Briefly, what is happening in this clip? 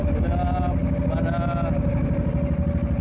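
A boat's engine running steadily with a fast, even pulse.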